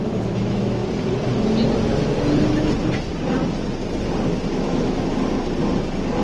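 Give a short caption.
BTZ-5201 trolleybus heard from inside.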